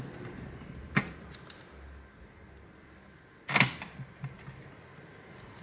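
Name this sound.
screwdriver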